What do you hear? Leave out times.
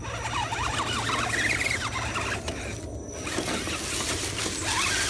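Electric motor and gearbox of an RC rock crawler whining, rising and falling in pitch in spurts as the truck climbs over rocks.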